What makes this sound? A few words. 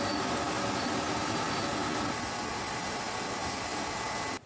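polishing machine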